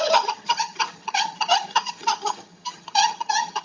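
Toddler laughing in a long string of short, high-pitched bursts, about four a second.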